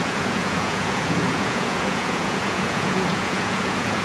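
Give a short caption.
A steady, even rushing noise that does not change, with a faint low hum under it.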